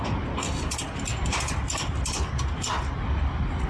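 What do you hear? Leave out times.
Scattered sharp metal clanks and clicks from hands-on work at the rear of a steel car-hauler trailer, over a steady low rumble.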